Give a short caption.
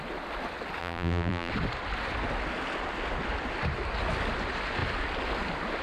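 Rushing river rapids and waves splashing against the bow of a whitewater kayak, with wind buffeting the microphone in irregular low rumbles.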